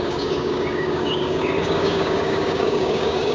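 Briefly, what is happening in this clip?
Radio-controlled model trucks driving over sand: a steady whine from their small electric motors and gearboxes.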